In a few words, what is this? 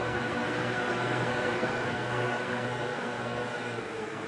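vehicle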